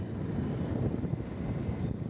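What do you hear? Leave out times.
Motorcycle on the move, heard from the rider's seat: a steady low rumble and rush of engine and road noise.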